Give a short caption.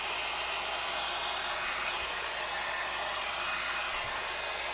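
Conair InfinitiPro all-in-one dryer brush blowing steadily on its low setting while brushing through hair.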